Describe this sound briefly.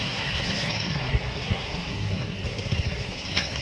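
Massey Ferguson 254 DI tractor's diesel engine idling steadily, a low even rumble, with a few faint clicks.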